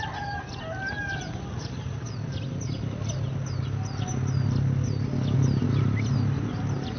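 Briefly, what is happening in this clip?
Farm-animal sounds.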